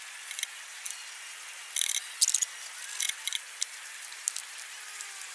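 Sisal rope rustling and scraping against wooden poles as it is wound around a bed frame, heard as a few short scratchy sounds over a faint steady hiss.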